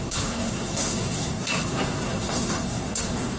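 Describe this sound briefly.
Vermicelli roasting in ghee in a kadai while a spoon stirs it: sharp clicks and scrapes of the spoon against the pan over a faint sizzle.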